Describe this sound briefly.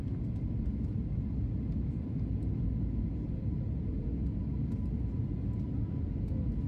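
Steady cabin noise inside an Airbus A320neo airliner on approach: a continuous low rumble of engines and airflow.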